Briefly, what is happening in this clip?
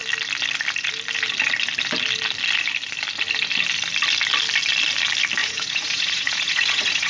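Whole dried red chillies sizzling and crackling steadily in hot oil in a nonstick frying pan: the first stage of a tempering (baghar) for raita.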